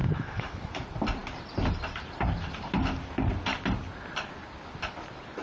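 Horses' hooves stepping on a horse trailer floor: a run of irregular hollow knocks and thumps, loudest about two and a half seconds in and thinning out near the end.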